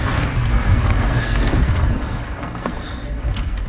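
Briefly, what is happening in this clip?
Mountain bike rolling down a loose gravel track, its tyres crunching and clattering over stones.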